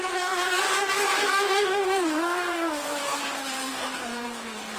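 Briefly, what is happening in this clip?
Joysway Monster Cat RC catamaran's electric motor whining at high pitch on speed passes, over the hiss of the hull skimming the water.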